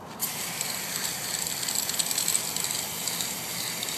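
Aerosol spray-paint can hissing as paint is sprayed onto a wall. It starts about half a second in after a short pause and then holds steady.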